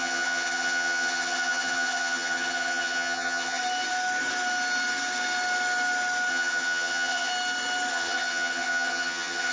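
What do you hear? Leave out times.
CNC router spindle running with a steady high-pitched whine while its bit carves grooves into a wooden board, with the hiss of the wood being cut.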